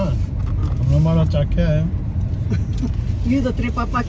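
Steady low rumble of a car being driven, heard from inside the cabin, with people talking over it.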